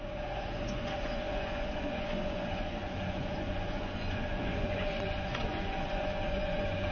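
A steady rumbling drone with a constant mid-pitched hum running through it, fading in at the very start, with a few faint clicks.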